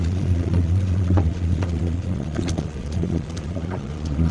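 Car driving on a wet road, heard from inside the cabin: a steady low rumble of engine and tyres with a few light taps scattered through.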